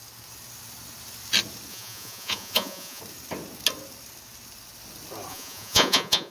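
Steady sizzling on the grill as metal tongs stir sauerkraut, onions and peppers in a cast-iron skillet, clicking against the pan several times, with a quick run of louder clacks near the end.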